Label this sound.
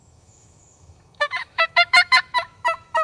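crow call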